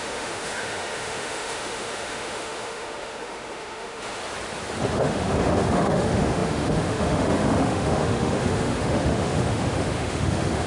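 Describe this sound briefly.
Steady heavy rain.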